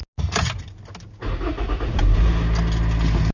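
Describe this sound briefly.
A few faint clicks.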